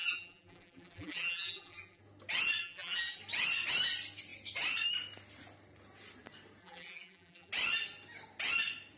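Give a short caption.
Several Fischer's lovebirds giving loud, shrill chirps in rapid bursts, with short pauses between the bursts, over a steady low hum.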